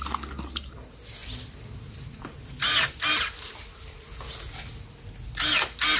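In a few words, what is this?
pruning shears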